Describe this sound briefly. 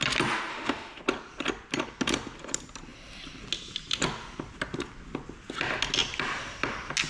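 Irregular metal clicks, knocks and clinks of hand work on a T56 transmission: a hydraulic throwout bearing being fitted and a metal measuring bracket and wrench being set against the bellhousing.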